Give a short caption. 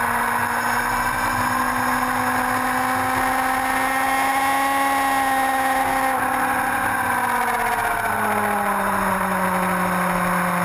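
Yamaha R1's inline-four engine running steadily as the motorcycle rides along.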